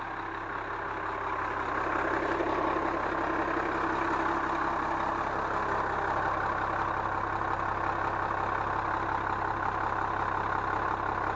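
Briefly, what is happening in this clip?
Cummins 8.3 straight-six diesel idling, loud, with its engine-driven air compressor building pressure for the air brakes and air suspension.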